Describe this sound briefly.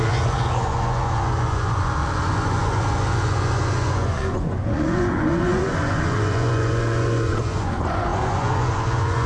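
A drift car's engine revving hard, its pitch climbing again and again as the throttle is worked through a long slide, with the tyres squealing. It is heard close up from the outside of the car.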